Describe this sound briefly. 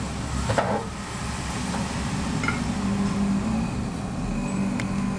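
Steady low rumble of background noise, with a few sharp clicks and knocks as small tools and parts are handled on a workbench.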